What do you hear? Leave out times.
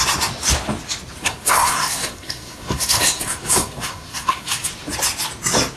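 Fork scraping and clinking against a stainless steel bowl while mixing pancake batter, in irregular strokes.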